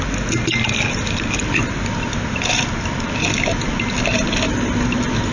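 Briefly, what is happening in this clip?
Ice clinking in a mixing glass as a stirred cocktail is strained out in a thin stream into a serving glass.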